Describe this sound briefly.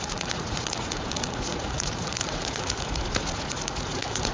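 Wood campfire crackling: irregular sharp pops and snaps from the burning split sticks.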